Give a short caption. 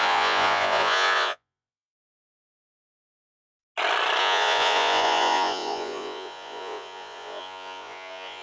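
Cordless brushless reciprocating saw running with a steady motor whine as its blade saws through wood.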